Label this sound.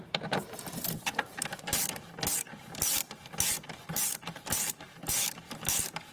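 ratchet wrench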